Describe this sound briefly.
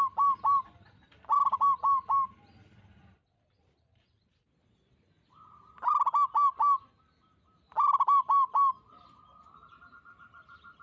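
Zebra dove (perkutut) singing.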